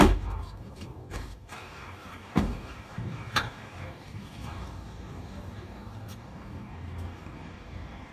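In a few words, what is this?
pickup truck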